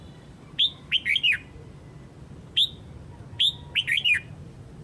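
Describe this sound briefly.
Red-whiskered bulbul giving its flock call.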